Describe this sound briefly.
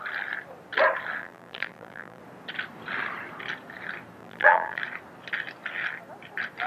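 Roller-skate wheels scraping and clattering on asphalt in short, irregular strokes as a child shuffles on skates.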